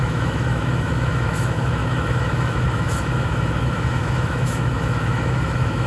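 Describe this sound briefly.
New Holland TX68 Plus combine harvester, with its 310 hp Iveco engine, running under load as it harvests and unloads grain: a steady, even low drone.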